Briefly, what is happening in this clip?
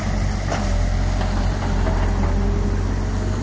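Excavator engine running steadily while its bucket tears through a beaver dam, the packed sticks and branches cracking and snapping.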